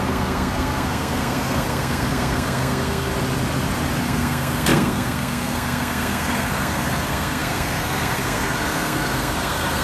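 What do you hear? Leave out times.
Claas Lexion 760 combine harvester running steadily while standing, its engine and belt-driven pulleys turning in an even drone.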